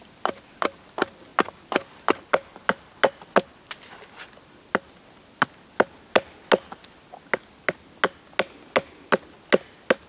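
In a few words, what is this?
hatchet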